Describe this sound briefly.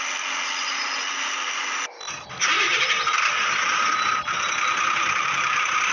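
Small electric motors and plastic gears of remote-control toy vehicles whining steadily.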